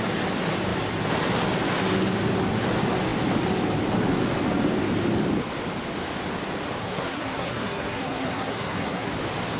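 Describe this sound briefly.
Rushing wind on the microphone and churning surf and boat wake, over the low drone of passing powerboat engines.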